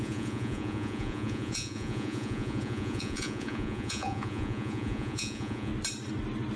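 Sliced carrots tipped off a ceramic plate into a slow cooker's crock, giving about eight light, sharp clinks and knocks of plate and slices against the crock. A steady low hum runs underneath.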